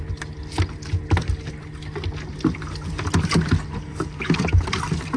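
A small fishing boat's engine idling with a steady low hum, under irregular knocks and taps on the boat's deck and hull.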